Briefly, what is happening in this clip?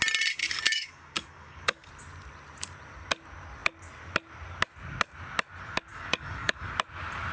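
Hatchet chopping repeatedly into a paddlefish head on a wooden cutting board.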